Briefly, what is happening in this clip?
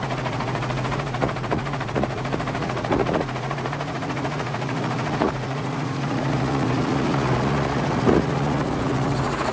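Helicopter engine and rotor running steadily, heard from inside the cabin, with a constant low hum under the rotor noise as the helicopter comes down and settles onto a floating pontoon.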